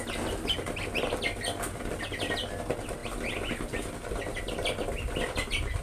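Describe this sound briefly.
A brood of goslings peeping steadily, many short high calls overlapping, with scattered sharp clicks as they peck at the feed.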